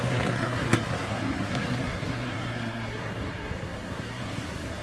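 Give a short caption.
Boeing 747-200 freighter's four jet engines at takeoff power during the takeoff roll and climb-out.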